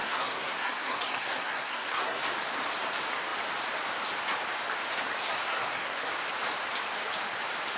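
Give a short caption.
Steady rain falling.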